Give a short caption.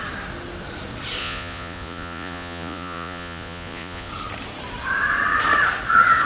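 An oriental magpie robin splashing as it bathes in a shallow terracotta bird bath.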